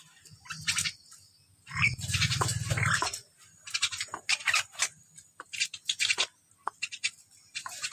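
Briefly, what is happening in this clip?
Hill myna (beo) calling: a string of short, sharp squawks and clicks.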